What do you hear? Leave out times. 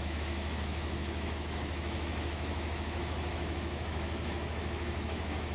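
Large vertical band saw mill running with a loud, steady deep hum.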